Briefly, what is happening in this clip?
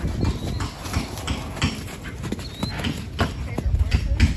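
Hoofbeats of a mare and her foal trotting and cantering over grass and dirt: irregular dull thuds.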